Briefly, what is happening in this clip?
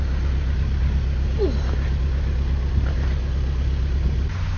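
Narrowboat engine running steadily, a low even drone.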